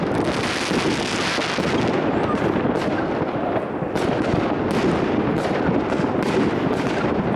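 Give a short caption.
Many fireworks going off at once: a dense, unbroken crackle of rocket bursts and bangs, with sharp reports following one another thick and fast.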